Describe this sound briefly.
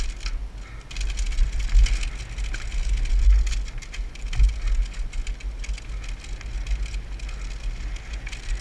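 Downhill mountain bike ridden fast over a rough dirt and rock trail, heard from a helmet camera: wind buffets the microphone while the tyres crunch over the ground and the bike clatters over bumps.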